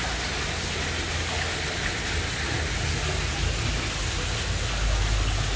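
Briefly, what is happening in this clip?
A steady, even hiss like rain or running water, with irregular low rumbles from the phone being carried and handled.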